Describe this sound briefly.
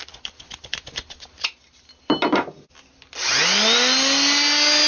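Several bursts of rapid sharp knocks on wood.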